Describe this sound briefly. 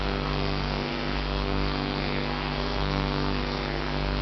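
Steady electrical hum made of several fixed tones over a hiss, unchanging throughout, with a few faint short sounds late on.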